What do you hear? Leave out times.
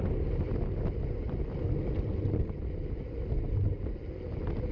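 Wind buffeting the microphone of a camera mounted on a moving road bike, mixed with tyre-on-asphalt rumble: a steady, low, dense rushing noise.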